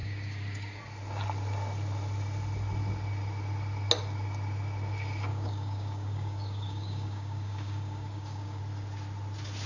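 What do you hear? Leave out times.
Steady low hum of a kitchen appliance.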